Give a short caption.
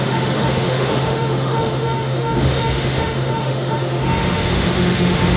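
CNC turning centre running with its spindles and chucks spinning.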